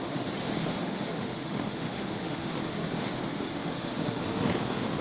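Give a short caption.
Gyrocopter in flight: engine and propeller running steadily under heavy wind buffeting on the microphone.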